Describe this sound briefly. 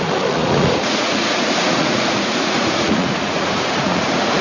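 Ocean surf washing against shoreline rocks, with wind buffeting the microphone.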